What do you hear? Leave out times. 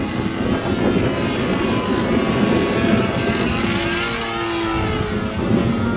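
Propeller engine of a Zero fighter in flight, its pitch sliding up and down as the plane passes and turns.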